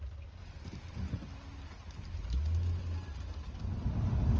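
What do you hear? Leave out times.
Low rumble inside a car's cabin.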